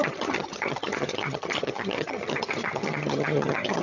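A crowd clapping and applauding, with voices calling out among the claps.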